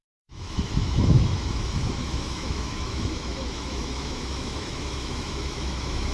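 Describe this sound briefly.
Alstom Coradia LINT 54 diesel multiple unit running past close by, its diesel engines growling low under the hiss of wheels on rails.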